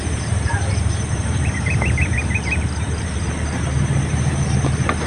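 Outdoor ambience: insects trilling steadily over a low rumble, with a bird calling a quick run of about seven short notes about one and a half seconds in. A single sharp click sounds about four and a half seconds in.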